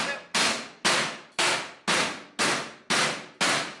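A hand hammer repeatedly striking a steel safe: sharp metallic bangs, about two a second, each ringing briefly before the next.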